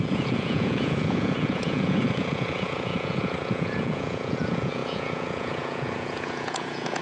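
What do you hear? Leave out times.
A steady engine drone with a constant low hum, like a distant aircraft or motor.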